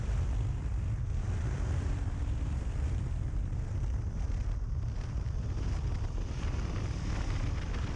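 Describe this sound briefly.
Husqvarna FE350 dirt bike riding along, its single-cylinder four-stroke engine running under a loud, steady low rumble with no letup.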